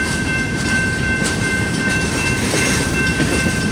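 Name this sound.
freight train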